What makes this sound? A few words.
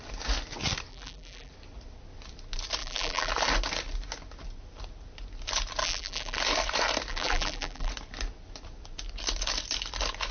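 card pack wrapper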